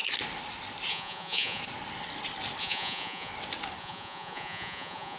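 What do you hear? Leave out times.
Dry leaves and tinder being torn and crinkled by hand while feeding a small wood stove.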